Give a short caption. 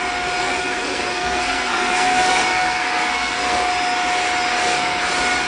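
Vacuum cleaner running steadily: a constant high motor hum over a rush of air.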